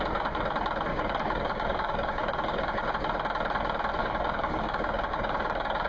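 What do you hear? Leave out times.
Caterpillar D9G bulldozer's diesel engine idling steadily.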